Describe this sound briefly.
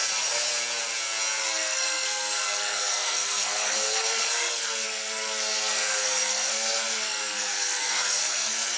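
Angle grinder with a cut-off disc cutting through sheet metal: a loud, continuous hiss of disc on metal over a motor whine whose pitch wavers as it is loaded.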